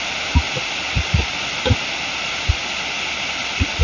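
Soft, irregular low thumps, about ten in four seconds, over a steady faint hiss: computer mouse and desk handling noise picked up by the desk microphone.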